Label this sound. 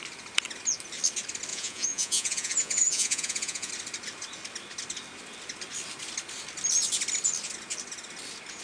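hummingbird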